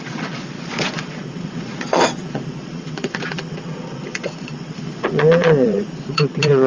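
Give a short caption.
Clinks and light clicks of a cup and plastic packets being handled beside a lit camping stove.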